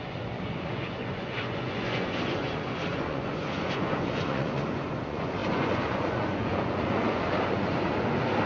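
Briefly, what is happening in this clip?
Boeing 777-200ER's GE90 turbofans on final approach, a steady jet rush that grows gradually louder as the airliner comes in to land.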